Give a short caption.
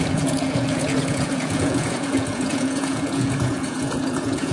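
Small ride-on 1.5-inch-scale diesel-outline model locomotive running steadily as it pulls a freight train, a constant motor hum with light clicking from the wheels and cars.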